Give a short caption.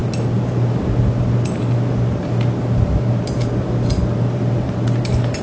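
Light metallic clicks and clinks of a Koolance CPU water block's metal mounting bracket and its posts being fitted together by hand, coming irregularly over a faint steady hum.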